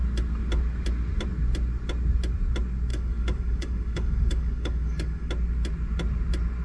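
A car's indicator relay ticking steadily, about three ticks a second, with the hazard or turn signals flashing in a stopped car. A low steady hum sits underneath.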